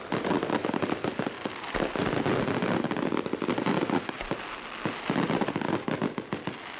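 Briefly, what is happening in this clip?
Aerial fireworks display in a full barrage.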